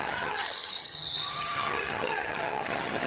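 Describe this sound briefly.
Spectators and coaches shouting over one another during a wrestling bout, several voices overlapping with no clear words.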